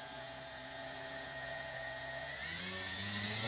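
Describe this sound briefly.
Small brushless outrunner electric motor of a park-scale Pitts model biplane spinning its propeller.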